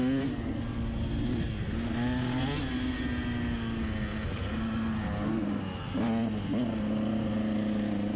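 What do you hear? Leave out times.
KTM 125 SX two-stroke single-cylinder motocross bike being ridden hard, its engine revs climbing and falling over and over with the throttle.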